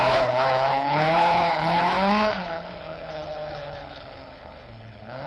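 Small rally hatchback engine revving hard through a slalom, its pitch rising and falling, with tyres squealing. About two seconds in it drops away to a fainter, distant engine note as the car pulls off to the far end of the course.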